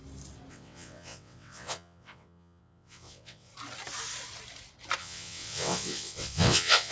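Handling noises as an item is unpacked: scattered light knocks and clicks, then rustling that grows louder in the last few seconds.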